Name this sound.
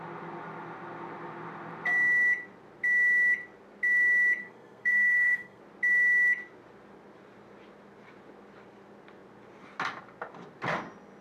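microwave oven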